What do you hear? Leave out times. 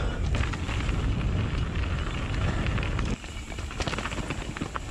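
Wind buffeting the microphone and tyres rumbling over dirt on a fast mountain-bike descent, with scattered clicks and rattles from the bike.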